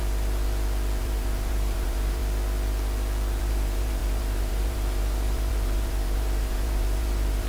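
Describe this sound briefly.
Steady electrical mains hum with hiss on the recording, a low drone with fainter higher steady tones above it, and a few faint soft sounds over it.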